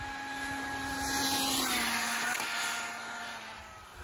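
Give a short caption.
Arrma Infraction V2 RC car on a speed run on its 15-tooth pinion.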